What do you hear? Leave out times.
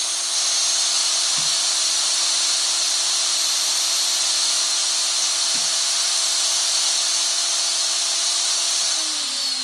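Marimba mallet machine's electric motors running at speed, a steady whine over a loud rushing noise.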